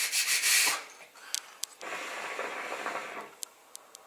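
Hookah being smoked: the water in the base bubbles as smoke is drawn through it. The bubbling is loudest in a burst during the first second, then returns steadier and quieter for about a second and a half.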